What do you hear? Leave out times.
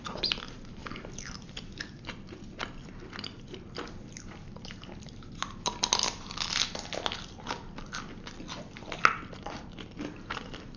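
Close-up biting and chewing of chocolate-covered marshmallow sweets with wafer bases: the chocolate shells and wafer crack and crunch under the teeth, with chewing in between. Several sharper cracks stand out.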